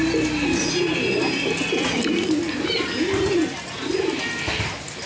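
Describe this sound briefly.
Domestic pigeons cooing, several birds overlapping in a steady chorus of rising-and-falling coos.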